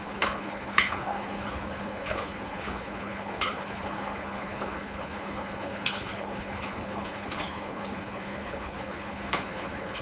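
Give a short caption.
Chopsticks clicking and tapping against a stainless steel pot as pieces of snakehead fish are mixed with seasoning to marinate, in scattered light taps with a few sharper knocks. A steady low hum runs underneath.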